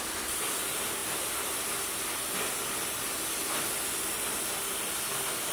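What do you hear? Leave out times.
Powder-coating gun hissing steadily as compressed air blows the powder out, with a faint steady hum underneath.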